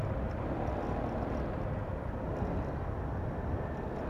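Motorcycle under way: a steady mix of engine and wind noise, with tyre hiss from the wet paving-block road.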